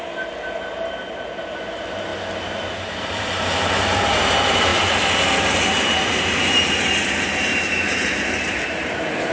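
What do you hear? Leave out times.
Diesel freight trains passing on adjacent tracks.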